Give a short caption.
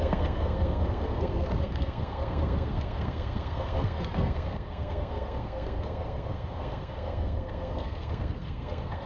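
Diesel farm machinery running: a tractor with a Trioliet vertical feed mixer and a Kubota skid steer loader.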